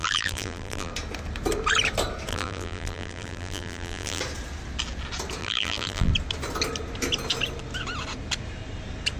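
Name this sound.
budgerigar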